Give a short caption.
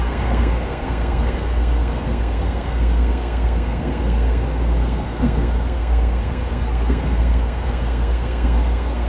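Electric commuter train running along the line, heard from inside the leading car: a steady low rumble with occasional sharp wheel clicks and clatter over the track.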